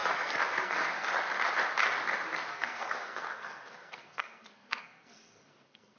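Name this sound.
applause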